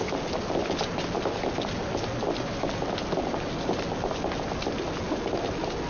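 Irregular soft footsteps and small clicks, a few each second, over a steady hiss.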